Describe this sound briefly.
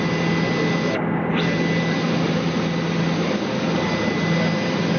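Helicopter cabin noise: the turbine engine and rotor running steadily and loudly, with a deep hum and a thin steady whine over it.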